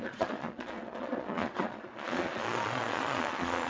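Cardboard packaging handled and slid apart: light rustles and taps, then from about halfway a steady sliding scrape as the inner cardboard tray is drawn out of the box sleeve, ending in a sharp click.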